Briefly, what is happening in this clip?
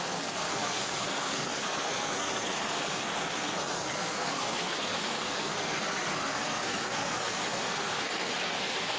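Small forest creek cascading over rocks and fallen logs.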